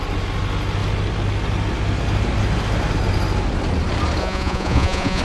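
Rhaetian Railway ABe 8/12 Allegra electric multiple unit rolling slowly into the station: a steady low rumble of wheels and traction equipment under an even hiss.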